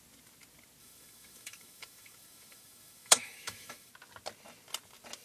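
Plastic 3x3 puzzle cube turned by hand, its layers clicking: a few faint clicks, then a sharp knock about three seconds in, followed by a quick run of turning clicks.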